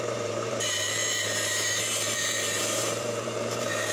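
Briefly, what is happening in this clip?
Bench sander running steadily while angle iron is held against it, grinding steel.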